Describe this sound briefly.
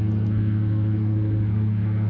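Steady low electrical hum, made of a few even tones.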